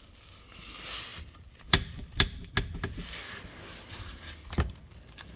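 A handful of sharp knocks and clicks, about five, the loudest about two seconds in and another near four and a half seconds in, over a faint rustling.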